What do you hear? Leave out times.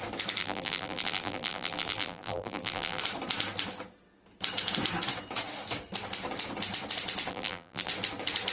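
A 1964 Speedwriter Cavalier manual typewriter being typed on as fast as possible: a rapid, dense run of clacking keystrokes.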